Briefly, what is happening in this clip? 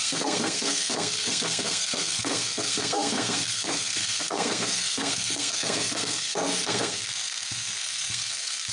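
Sliced onions sizzling in hot oil in an aluminium kadai, being sautéed toward golden brown, with a metal spatula scraping and tapping the pan over and over as they are stirred.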